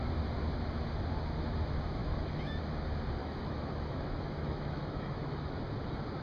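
Ocean surf washing on a beach, mixed with wind rushing over the microphone: a steady noisy rush with a low rumble.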